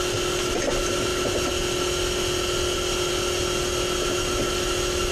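Steady electrical hum at a low level, with a faint click about half a second in and a few soft ticks just after.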